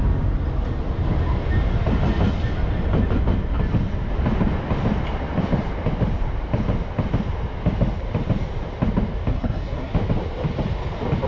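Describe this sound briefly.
Freight train passing close by.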